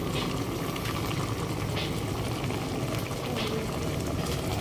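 Galunggong adobo simmering in a pot: the sauce bubbles steadily, with scattered small pops.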